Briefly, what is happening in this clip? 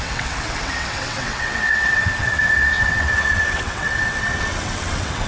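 Southern electric multiple unit running away from the platform, a low rumble fading with distance.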